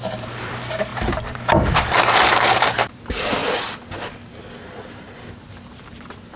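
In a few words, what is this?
paper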